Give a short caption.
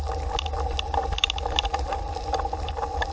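Dog scooter rolling fast over a dirt road: a steady low rumble of tyres and wind with a constant hum, peppered with quick crunching and rattling clicks from the wheels and frame.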